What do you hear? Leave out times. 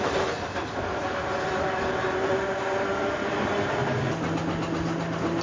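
Ride inside a 1920s Perley A. Thomas 900 Series streetcar under way: the steady rumble and clatter of the car running on its rails, with a constant hum.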